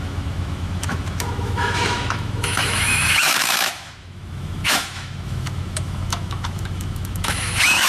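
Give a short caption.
Ridgid Octane cordless power tool driving down the engine side mount bracket bolts in short runs.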